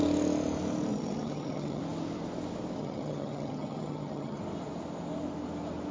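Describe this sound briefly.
Road traffic on a steep hill: passing cars and motorbikes over the steady drone of a heavy container truck's diesel engine climbing slowly.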